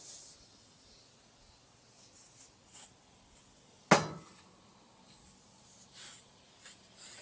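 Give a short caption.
Aerosol oven cleaner being sprayed in faint hissing bursts inside a grill, broken by three sharp knocks.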